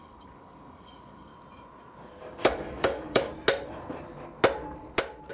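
Hand hammer striking a red-hot steel bar on the anvil, about six ringing blows from about halfway in: four in quick succession, then two more spaced apart. The blows forge the bend that starts the curved bit of a pair of bolt tongs.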